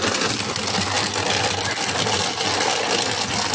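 Deuron electric blender motor running steadily, blending milk, chikoo and banana into a milkshake.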